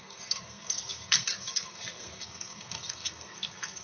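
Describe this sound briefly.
Eggs frying in a nonstick pan.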